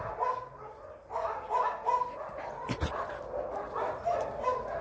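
A dog barking in bursts of quick, high-pitched play barks, calling another dog to play. One sharp knock about three seconds in.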